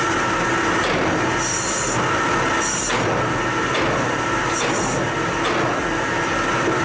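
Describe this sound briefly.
Homemade electric firewood-cutting machine running steadily with a constant hum and whine, broken by repeated harsh bursts as pieces of wood go through the blade.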